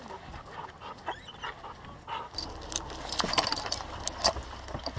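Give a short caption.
Rubbing and knocking from a camera strapped to a dog as it climbs into a car: fur brushing the lens, a flurry of sharp clicks and knocks, and small metal jingles.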